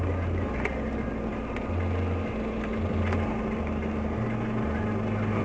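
Low, steady rumble of a car's engine and tyres heard from inside the cabin by a dash camera, with a faint steady hum from about half a second in and a few light ticks.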